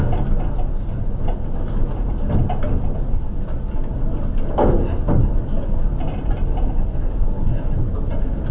Utena, Lithuania half abandoned building fence
Industrial zone. Half abandoned warehouse. Metallic fence, contact microphones.
Utenos apskritis, Lietuva, September 2021